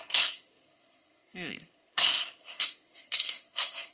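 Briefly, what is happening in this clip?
Metal and plastic parts of a Beyblade clicking and clinking as they are handled and pulled apart.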